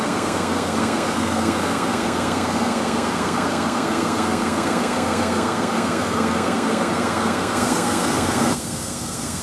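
A steady mechanical hum with a low drone at two fixed pitches. About eight and a half seconds in it cuts off abruptly, giving way to quieter, even noise.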